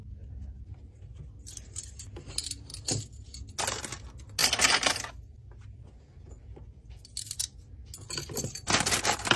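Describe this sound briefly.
Metal drinking straws clinking and rattling against each other as they are picked out of bins and handled, in irregular short bursts of clatter with quiet gaps between.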